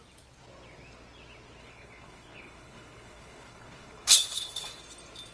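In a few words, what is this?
disc golf basket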